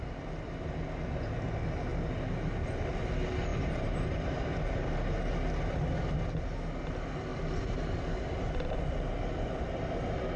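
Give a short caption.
Wind rushing over the microphone and tyre and road noise from a moving bicycle, a steady noisy rumble.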